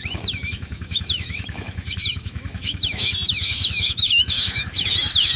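Several birds chirping and whistling in quick, overlapping calls, busier and louder from about halfway through.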